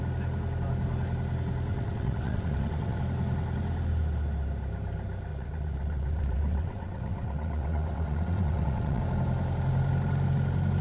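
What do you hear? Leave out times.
Single piston engine of a four-seat light aircraft running on the ground, heard from inside the cockpit.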